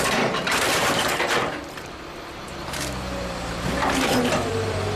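Excavator bucket crushing and tearing apart a burned boat hull: loud cracking and splintering for about the first second and a half. After that the excavator's engine runs steadily, with more cracking about four seconds in.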